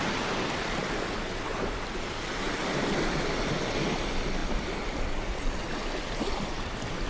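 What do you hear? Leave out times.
Gentle sea waves breaking and washing up a sandy, rocky shore.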